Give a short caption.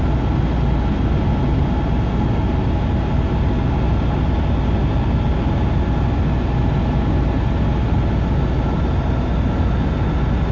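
Helicopter in flight, heard from inside the cabin: a loud, steady rotor and engine drone with a few steady high tones above it.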